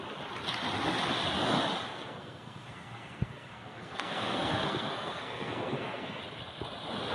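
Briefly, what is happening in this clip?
Small waves lapping and washing up onto a sandy shore.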